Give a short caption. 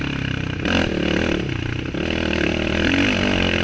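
Suzuki LT-R450 quad's 450cc single-cylinder four-stroke engine being ridden hard on a dirt trail, revving up and down as the throttle opens and closes.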